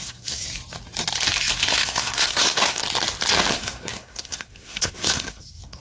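A Diamond Kings baseball card pack wrapper torn open and crinkled by hand: a dense crackling of many quick crinkles, loudest in the middle and thinning out near the end.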